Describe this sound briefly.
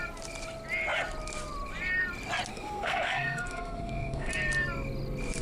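A series of short, wavering animal cries, about seven of them spread unevenly, over a steady low drone.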